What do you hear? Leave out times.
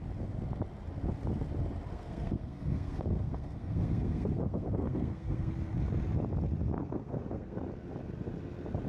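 Wind buffeting the microphone.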